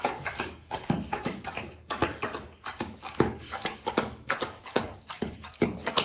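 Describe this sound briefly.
Rottweiler puppy eating a wet mix of rice and vegetables from a steel bowl.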